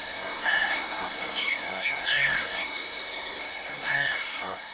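Crows cawing, three calls spaced about one to two seconds apart, with smaller birds chirping in between, over a steady high hiss. The sound fades out near the end.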